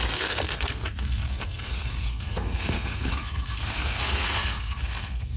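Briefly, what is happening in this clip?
Thin plastic bags crinkling and rustling in irregular bursts as they are handled, over a faint steady low hum.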